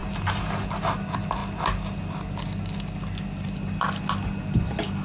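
Metal cake server cutting through soft, syrup-soaked basbousa and scraping and clicking against the metal baking pan as a slice is worked loose: irregular light clicks and short scrapes, a few of them sharp.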